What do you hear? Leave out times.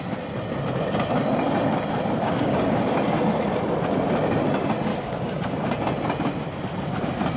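GO Transit train of bilevel coaches passing.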